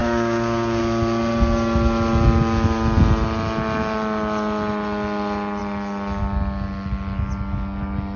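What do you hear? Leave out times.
Large RC Slick 540 aerobatic plane flying overhead on its DLE 55 single-cylinder two-stroke gas engine, a steady buzzing drone.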